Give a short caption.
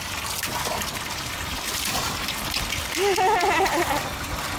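Water from a garden hose spraying into a half-filled plastic kiddie pool, with splashing as a dog bites at the stream.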